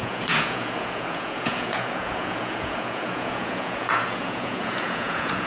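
Plastic lid of a mini ultrasonic jewellery cleaner being opened and handled: four short sharp clicks and knocks, the loudest about half a second in, over a steady background hiss. The cleaner itself is switched off.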